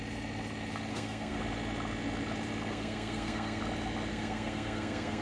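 Chicken curry simmering and bubbling in an open aluminium kadai, over a steady low hum.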